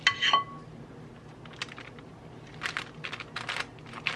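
A metal ice cream scoop gives a short ringing clink, then a quick run of crinkling, scraping strokes as fritter dough is pushed down onto wax paper in an air fryer basket.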